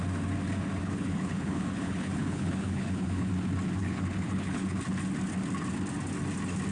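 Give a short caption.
Kubota combine harvester's diesel engine running at a steady, even pitch while it cuts rice.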